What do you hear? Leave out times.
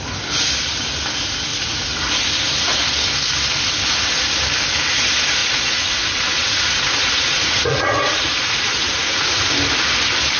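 Chicken pieces sizzling as they sear in hot oil with sautéed onion and garlic, the first step of chicken adobo, while a spatula stirs them.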